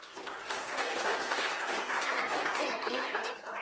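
Audience applauding: a dense, steady patter of hand claps that dies down near the end.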